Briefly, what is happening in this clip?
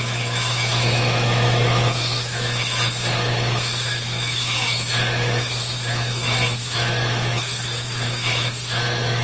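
Radial arm saw cutting a hand-hold recess into a pine board.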